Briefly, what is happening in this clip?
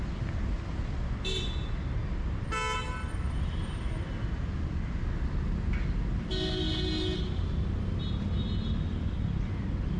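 City road traffic: a steady low rumble of passing vehicles, with car horns honking now and then, about seven short toots.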